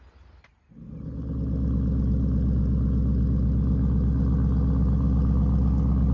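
2016 Ford Mustang GT's 5.0-litre Coyote V8 with a custom Borla exhaust starting up about half a second in, then settling into a steady idle.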